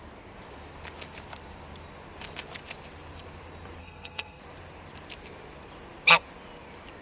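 Domestic goose nibbling at a hand-held lettuce leaf: a run of quick, crisp clicks of its bill on the leaf, then one short, loud honk about five and a half seconds in.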